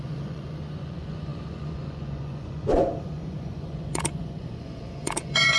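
Farm tractor engines running steadily as tractors drive past slowly, a low, even drone. A little past halfway there is a single sharp hit, then a couple of quick clicks, and near the end a loud metallic clang that rings on and fades.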